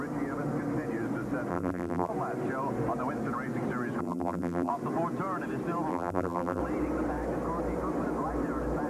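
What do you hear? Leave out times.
A field of modified stock cars running laps together, their engines blending into one steady drone that holds an even level, with voices mixed in.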